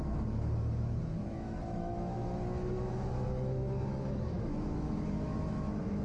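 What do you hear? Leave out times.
BMW M3 race car's engine heard from inside the cockpit at racing speed. The revs climb and drop again and again as it accelerates, changes gear and slows for corners, over a steady rush of noise.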